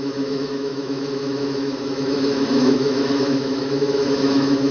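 Swarm of bees buzzing, a dense steady drone that slowly grows louder, as if the swarm is closing in.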